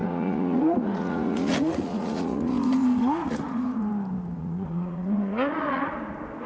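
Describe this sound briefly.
Porsche 997 GT3 rally car's flat-six engine pulling hard.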